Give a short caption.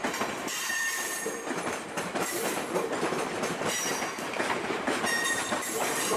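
Stainless-steel Budd passenger cars of VIA Rail's Canadian rolling slowly past, their wheels giving short high-pitched squeals on the curving track and clacking over rail joints.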